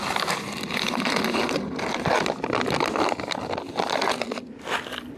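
Foil food pouch crinkling and crackling as it is handled in the hands: a run of quick crackles for about four and a half seconds, then one more short rustle near the end.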